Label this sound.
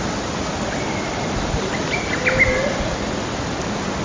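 bird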